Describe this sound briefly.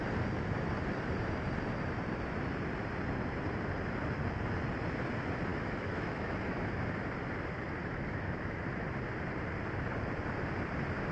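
Steady rush of airflow over a Bixler 2 RC foam plane's onboard camera as it glides with the motor cut out by a flat battery.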